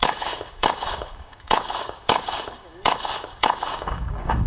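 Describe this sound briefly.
The tail of a shot timer's start beep.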